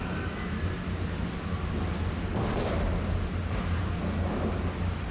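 Conveyor-belt lift of a summer tubing run, running with a steady low hum and echoing in a corrugated metal tunnel. About two seconds in there is a brief, louder burst of noise.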